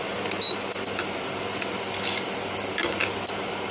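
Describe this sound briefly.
Oil sizzling steadily in a steel pressure cooker as mustard seeds and dals fry, with scattered small pops and clicks and a wooden spatula stirring against the pot.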